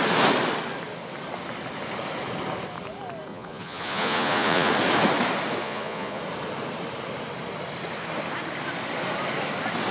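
Small waves breaking and washing up the beach, with two louder surges, one about half a second in and a longer one around four to five seconds in, and a steady wash of surf between them.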